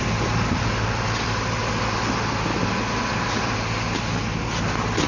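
A truck's diesel engine running steadily, a constant low hum under general street noise, with a few faint rustles and clicks of a canvas tarp being handled.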